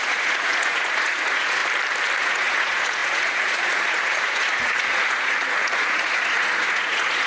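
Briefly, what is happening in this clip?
A theatre audience applauding: dense, steady clapping from many hands at the dancers' bow.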